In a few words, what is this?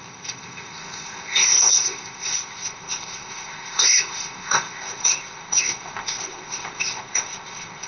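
spoon stirring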